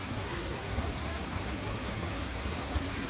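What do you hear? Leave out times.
A river in heavy flood: muddy floodwater surging and churning through the streets in a steady, loud rush.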